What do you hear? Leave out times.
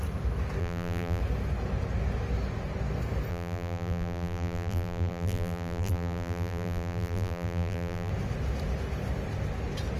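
Steady low rumble of a nearby motor vehicle's engine running.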